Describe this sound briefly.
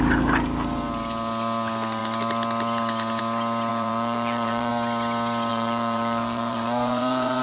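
A motor running steadily.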